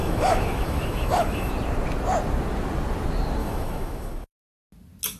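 Low steady hiss with three short, faint animal calls about a second apart. Near the end the sound cuts out briefly, followed by a single click.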